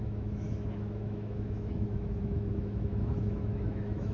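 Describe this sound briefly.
Scania K230UB bus's five-cylinder diesel engine idling with a steady hum while the bus waits in traffic, heard from inside the cabin.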